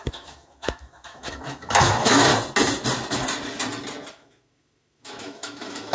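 Galvanised metal dustbin rattling and clanking against its strap and pole as a honey badger pushes and pulls at it. A few knocks, then a dense burst of clatter in the middle, and one loud clank near the end.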